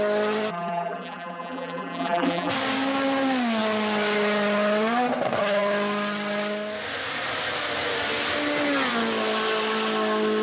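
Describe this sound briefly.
Rally1 cars' turbocharged four-cylinder engines at high revs driving past one after another. The engine note repeatedly dips and climbs with each gear change and lift off the throttle.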